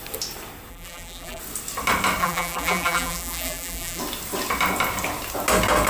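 Cumin seeds sizzling and crackling in hot oil in a non-stick kadhai as a tempering (tadka), starting about one and a half seconds in, while a silicone spatula stirs them; the sizzle is loudest near the end.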